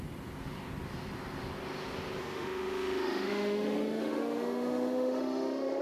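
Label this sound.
car exhaust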